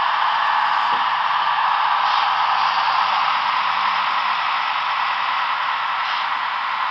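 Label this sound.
model locomotive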